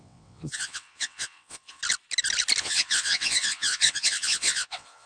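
Outside micrometer being turned down onto a telescopic gauge: rapid metallic clicking and ticking from about half a second in until near the end, followed by a brief squeak of metal on metal.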